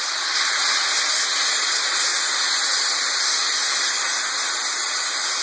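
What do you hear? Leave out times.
Beef cubes searing in hot olive oil in a cast-iron pan, giving a steady sizzle as they are stirred with a wooden spoon.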